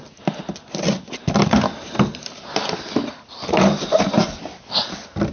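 A cardboard box being opened: a knife cutting the packing tape along the top, then the cardboard flaps scraping and knocking as they are folded open, in a string of short irregular sounds with the sharpest about two-thirds of the way through.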